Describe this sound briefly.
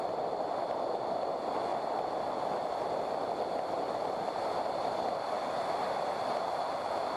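Motorcycle riding at speed heard through a bike-mounted action camera: a steady, dense rush of wind on the microphone mixed with engine and tyre noise, with a faint steady high whine over it.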